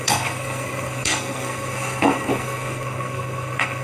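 Metal spoon stirring chopped potatoes in a steel pan, with about five sharp knocks and scrapes of the spoon against the pan.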